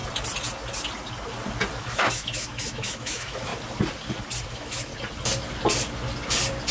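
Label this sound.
spray can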